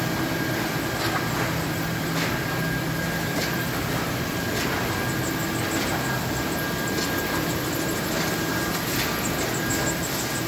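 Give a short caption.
Sheet-printing line machinery with a UV dryer and conveyors running.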